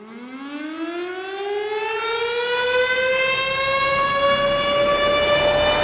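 A siren winding up: one long tone that starts low, rises slowly in pitch and grows louder over several seconds, levelling off near the end.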